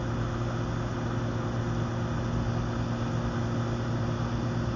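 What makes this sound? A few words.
motor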